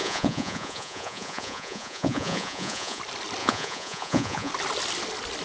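Canoe paddle strokes in the water, with water splashing and lapping against an aluminum canoe hull and a few sharp knocks along the way.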